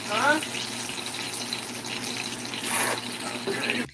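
Burgers sizzling in a frying pan: a steady hiss over a low steady hum, with a brief voice about half a second in.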